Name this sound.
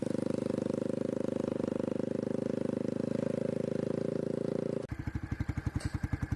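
motorcycle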